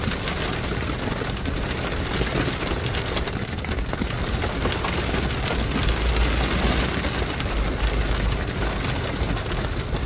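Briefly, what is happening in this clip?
Steady rain, a continuous even hiss, over a low steady rumble.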